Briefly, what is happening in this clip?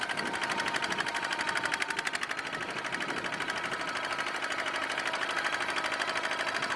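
Kubota ZT155 walking tractor's single-cylinder diesel engine running steadily as it pulls a loaded trailer through mud.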